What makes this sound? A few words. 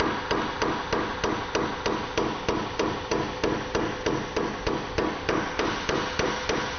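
hammer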